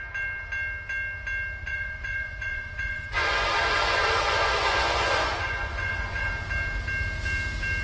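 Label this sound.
train horn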